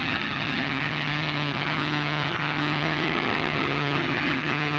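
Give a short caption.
Vehicle engines labouring under load in a snatch-strap recovery, a four-wheel drive pulling a bogged minibus through mud, over a steady hiss.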